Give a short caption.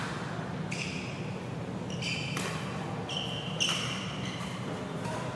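Badminton doubles rally.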